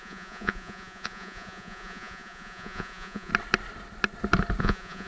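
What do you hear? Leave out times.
Electric-assist motor of a Haibike Trekking 4.0 e-bike running with a steady whine while the bike rides a rough sandy dirt track. Frequent sharp clicks and rattles come from the bike over bumps.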